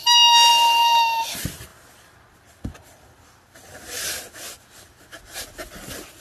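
A cat scuffling in a cardboard box: sharp knocks twice and rustling and scratching of the cardboard as it wrestles with a hand. Near the start, a steady beep of even pitch lasting about a second is louder than the rest.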